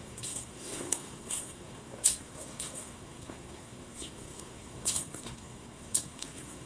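Close-up eating sounds of rice and fish curry eaten by hand: wet mouth smacks and clicks of chewing, and squelching as fingers mix rice into the curry on the plate. Scattered sharp clicks, the loudest about two seconds in.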